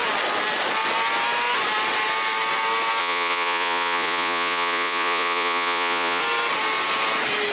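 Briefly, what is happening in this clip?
BMW S1000RR's inline-four engine pulling hard on track, heard onboard with wind rush.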